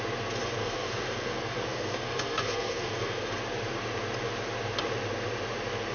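Sugar-coated hazelnuts being stirred with a spatula in a stainless steel saucepan on the heat while making praliné, the nuts scraping and rattling against the pan, with a few sharp clicks: two close together about two and a half seconds in and one about five seconds in. A steady hum runs underneath.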